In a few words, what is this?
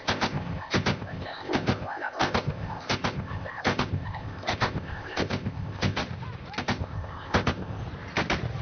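machine gun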